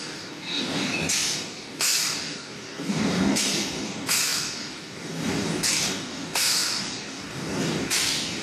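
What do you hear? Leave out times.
Plastic bag making machine running.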